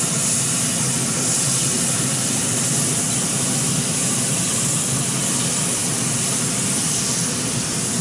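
Rack of lamb sizzling fat cap down on the hot grates of a pellet grill: a steady hiss.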